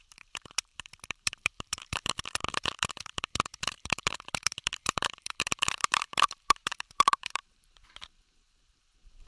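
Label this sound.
rain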